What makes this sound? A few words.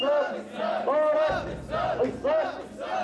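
crowd chanting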